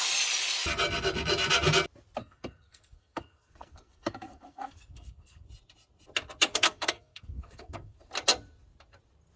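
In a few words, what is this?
angle grinder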